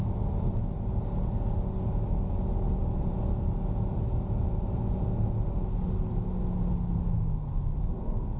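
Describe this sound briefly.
Fiat Stilo Abarth's 2.4-litre five-cylinder engine pulling hard at track speed over a heavy low rumble.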